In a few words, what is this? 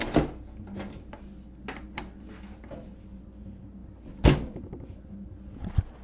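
computer case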